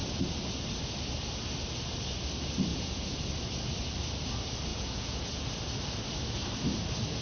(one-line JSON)
{"title": "新龍公園, Da'an District, Taipei City - Cicadas and Birds sound", "date": "2015-06-28 18:43:00", "description": "in the Park, Cicadas cry, Bird calls, Traffic Sound\nZoom H2n MS+XY", "latitude": "25.03", "longitude": "121.54", "altitude": "19", "timezone": "Asia/Taipei"}